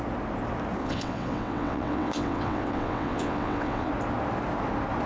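Steady low background hum with a few short, sharp clicks; the loudest click comes a little over two seconds in.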